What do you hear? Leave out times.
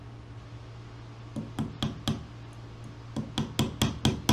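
Small hammer driving upholstery tacks through jute seat webbing into an oak chair rail.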